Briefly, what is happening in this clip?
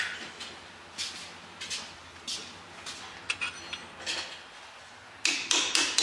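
Brass hammer striking steel as the new carrier, a tight fit with its shims, is tapped home in a Jeep JK's Dana 30 front axle housing. A few scattered taps come first.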